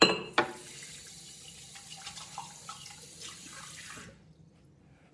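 Two sharp knocks, then a bathroom tap running steadily into a ceramic washbasin with a mug held under the stream, shut off about four seconds in.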